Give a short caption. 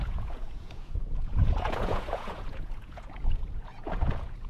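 Water splashing beside a fishing boat as a hooked largemouth bass is fought to the side and lifted out by hand, in a few irregular surges, over a steady low rumble of wind on the microphone.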